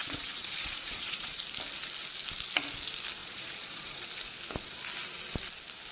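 Chopped onions frying in hot oil in a clay pot, a steady hiss, while a metal spatula stirs them and knocks or scrapes against the pot now and then.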